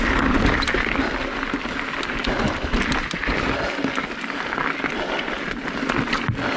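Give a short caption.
Mountain bike tyres crunching and rattling over loose gravel and rock on a climb.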